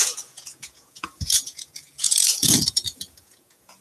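Stack of trading cards handled by hand: a few short rustles and taps of card stock, the loudest about two and a half seconds in.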